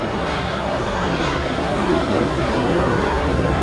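Steady low machinery drone with a constant hum, growing slowly louder.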